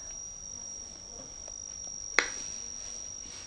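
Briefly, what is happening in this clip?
Knife cutting through ripe papaya slices onto a tabletop.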